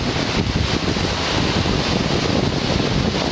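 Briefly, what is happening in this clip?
Small sea waves breaking and washing over shoreline rocks in a steady, unbroken wash, mixed with wind rumbling on the microphone.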